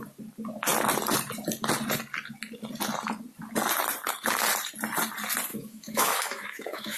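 Footsteps on dry leaf litter, twigs and stones, coming in irregular short crunches as someone walks over rough ground.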